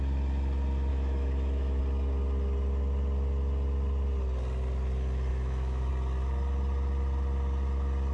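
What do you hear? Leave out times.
New Holland LS465 skid steer engine running steadily at working speed while the loader lifts a round bale on pallet forks. Its pitch dips briefly several times as the loader takes load.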